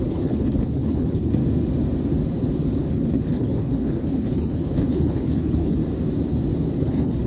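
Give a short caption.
Steady low drone of an Airbus A320 in flight, heard from a seat inside the passenger cabin: engine noise and air rushing past the fuselage, unchanging throughout.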